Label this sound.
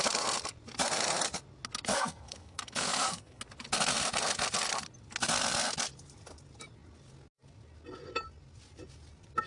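impact wrench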